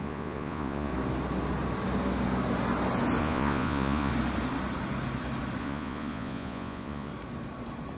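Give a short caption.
City street traffic.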